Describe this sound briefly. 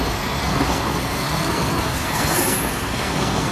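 Container freight wagons rolling past close by, their wheels clattering rapidly over the rails with a steady tone ringing above the clatter.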